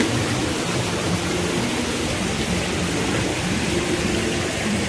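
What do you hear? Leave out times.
Water from an artificial rock waterfall splashing and trickling into a pond, a steady rushing.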